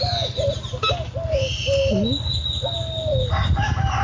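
A rooster crowing in a string of stepped calls. A steady high beep from the metal detector sounds for about a second and a half past the middle.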